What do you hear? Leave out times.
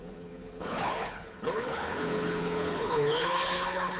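Racing car engine revving, its pitch rising and falling several times.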